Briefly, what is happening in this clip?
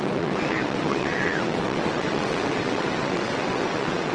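Ocean surf breaking on a sandy beach: a steady, continuous wash of noise without breaks, with a few faint distant voices.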